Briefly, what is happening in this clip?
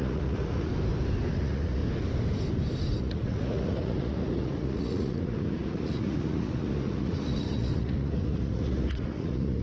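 Wind buffeting the microphone over ocean surf breaking against lava rock.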